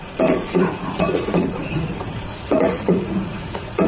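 Steel spoon scraping and clinking against the sides and bottom of a steel pan while stirring thick cooking ragi (finger millet) porridge, stirred constantly to keep it from sticking to the pan. Irregular taps and scrapes, the loudest about half a second in and near three seconds.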